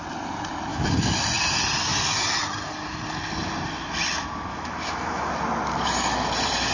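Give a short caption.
Roadside vehicle noise.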